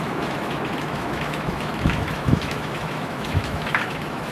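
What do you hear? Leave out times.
Steady heavy hurricane rain pouring down and pattering on surfaces.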